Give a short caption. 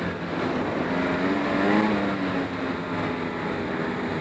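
Snowmobile engine running under way, its pitch rising and falling as the throttle is worked.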